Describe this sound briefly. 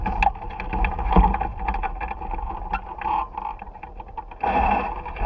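Wind rushing over a wing-mounted action camera's microphone as a hang glider flies low over snow and lands.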